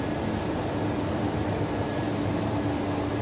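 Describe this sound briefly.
Steady hum of running industrial machinery.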